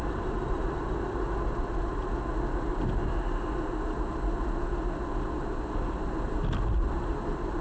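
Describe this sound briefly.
Car cabin noise while driving at a steady town speed: a continuous low rumble of tyres and engine.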